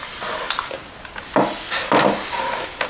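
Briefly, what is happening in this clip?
A few faint, sharp clicks and taps from hands handling a soft plastic tub of cornflour-and-water mix (oobleck).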